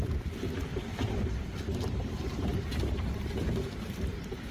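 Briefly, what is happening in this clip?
Wind buffeting the microphone over water sloshing against a floating plastic pontoon dock.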